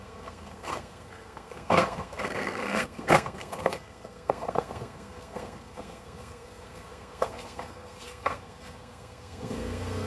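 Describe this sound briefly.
Cardboard boxes being handled: an inner box slid out of its outer carton with scattered knocks, scrapes and rustles, over a steady faint hum.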